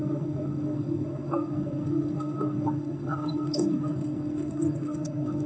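Small screwdriver turning screws out of a power bank's circuit board: faint scattered clicks and ticks, coming more often about three and a half seconds in, over a steady low hum.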